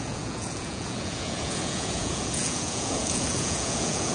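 Sea waves breaking and washing up a pebble beach: a steady rushing surf that swells a little in the middle and eases near the end.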